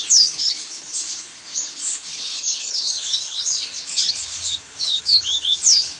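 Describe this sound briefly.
Double-collared seedeater (coleiro) singing.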